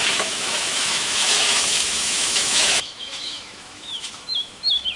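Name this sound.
frying oil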